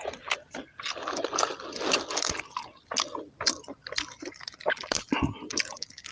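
Banana-leaf wrapping crackling and rustling as a tied food packet is unwrapped by hand, a string of small irregular crackles with one sharper snap about four and a half seconds in.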